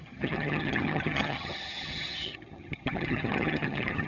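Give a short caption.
Scuba diver breathing through a regulator, heard through an underwater camera housing.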